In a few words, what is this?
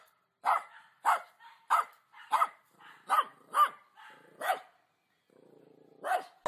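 dog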